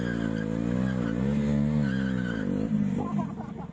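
KTM 250 Duke's single-cylinder engine revving hard, the revs dipping and climbing again twice, with the rear tyre skidding on the tarmac.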